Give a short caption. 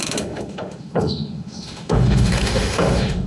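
Socket ratchet wrench clicking in several short runs as a bolt on the hay mower is worked loose.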